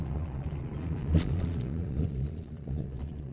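Car cabin noise while driving: a steady low road rumble with small rattles and clicks and one louder knock about a second in. The sound cuts out briefly at the start.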